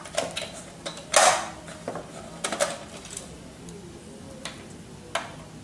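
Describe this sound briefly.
Irregular clicks, knocks and clatter of plastic and metal parts inside an HP F2410 all-in-one printer being handled and prised loose during disassembly.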